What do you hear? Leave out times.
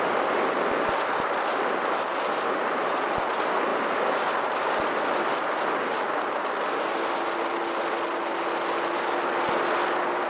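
Onboard sound of an electric FPV plane in flight: wind rushing over the camera with the brushless motor and 7x5 propeller humming steadily, and scattered low buffeting knocks.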